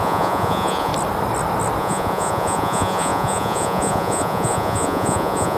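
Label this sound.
insect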